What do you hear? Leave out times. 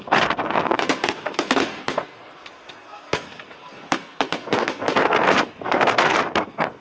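Aerial fireworks shells bursting in a dense run of sharp bangs and crackles. They come in thick clusters separated by short, quieter spells.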